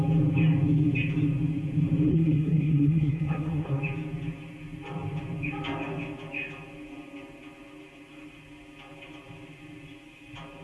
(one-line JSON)
{"title": "Sabaldauskai, Lithuania, an empty tank", "date": "2013-09-29 14:50:00", "description": "big empty metallic tank found in the meadow...the metal catches distant dog's bark", "latitude": "55.46", "longitude": "25.60", "altitude": "123", "timezone": "Europe/Vilnius"}